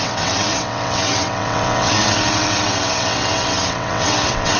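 Compressed-air tool worked at the front of a 302 V8, its hissing rush switching on and off in several short bursts and one longer run of about two seconds, over a steady low hum.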